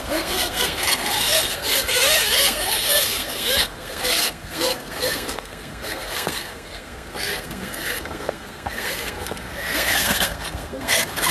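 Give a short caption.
1/8-scale RC rock crawler's drivetrain whirring in fits and starts as its tyres grind and scrape over rock, with many small clicks and crunches.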